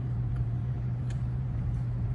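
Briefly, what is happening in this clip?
Steady low droning hum, unchanged throughout.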